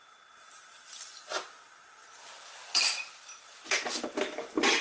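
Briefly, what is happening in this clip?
Small metal burner parts and tools clinking and clattering as they are handled and picked through.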